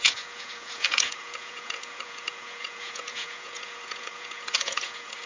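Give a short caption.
Scattered light clicks and taps of a soldering iron and solder braid being worked against the joints of a circuit board while desoldering capacitor leads.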